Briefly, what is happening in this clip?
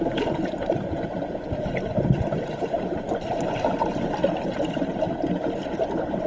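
Muffled, continuous rushing and churning of water in a trout tank, heard from a camera submerged in it, with a few sharp knocks.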